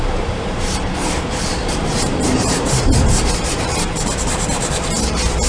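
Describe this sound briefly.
Kneaded eraser rubbing over charcoal-covered drawing paper, lifting out charcoal.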